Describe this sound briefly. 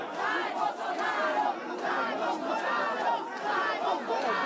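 Crowd of protesters chanting and shouting in unison, many voices at once, loud and unbroken.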